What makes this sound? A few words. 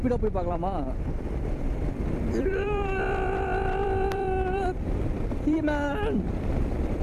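singing voice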